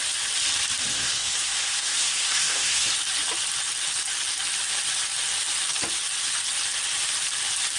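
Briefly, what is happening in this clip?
White wine sizzling and bubbling steadily in a hot frying pan as it boils down with the pan drippings.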